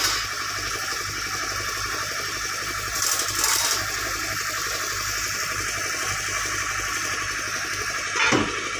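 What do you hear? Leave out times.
Water splashing onto a concrete floor in repeated pours as a man washes himself, over a steady low machine hum.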